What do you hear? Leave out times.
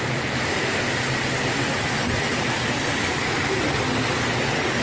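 Steady rush of a small waterfall and the stream flowing under a footbridge.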